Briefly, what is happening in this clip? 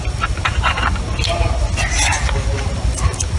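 Clam shells clicking lightly against each other and the wire grill rack as they are set out one by one, with a few brief rustles of the banana leaf under them.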